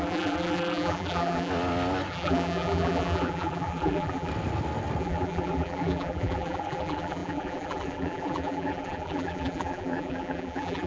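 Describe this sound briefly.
Tomos moped's small two-stroke engine being ridden hard.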